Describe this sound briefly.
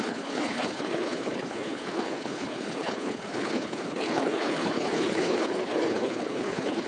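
Honda NC700X motorcycle's parallel-twin engine running under way, heard from an onboard camera with wind and road noise.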